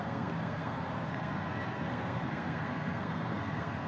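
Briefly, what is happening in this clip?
SANY crawler excavator's diesel engine running steadily with a constant low hum.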